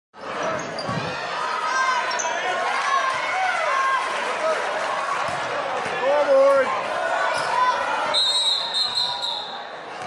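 Basketball game in a gym: the ball bouncing on the hardwood court and sneakers squeaking under crowd voices and shouts. Near the end a referee's whistle blows steadily for about a second and a half.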